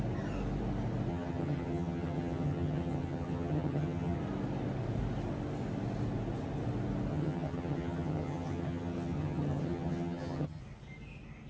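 Steady room hum: an even low drone with a few steady low tones, which drops suddenly to a faint hiss near the end.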